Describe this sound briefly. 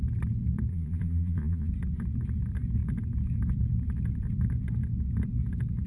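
Steady low rumble of a jogging stroller rolling along a paved path, picked up by a camera mounted on the stroller, with faint ticks and rattles.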